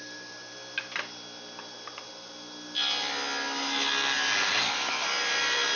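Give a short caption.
Table saw ripping two thin oak strips.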